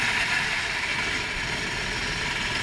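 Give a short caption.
390cc four-stroke rental kart engine running at racing speed, heard from on board together with the rush of wind.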